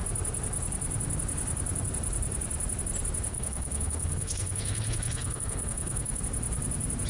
Mont-Saint-Guibert, Belgique - Criquets
Criquets in an orchard, in a very quiet landscape.
Mont-Saint-Guibert, Belgium, 14 August 2016, ~20:00